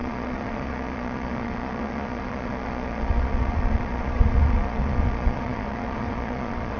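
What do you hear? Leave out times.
Steady hum of a vehicle idling, heard from inside the cabin.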